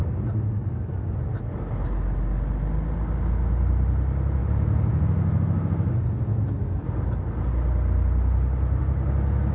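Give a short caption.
Heavy truck's diesel engine idling steadily.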